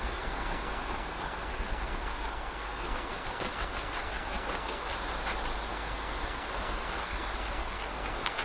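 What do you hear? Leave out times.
Steady rush of wind buffeting the microphone over beach surf, with scattered sharp clicks and crunches as a knife cuts through a jack crevalle's skin and bones.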